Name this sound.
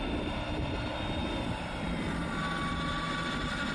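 circular saw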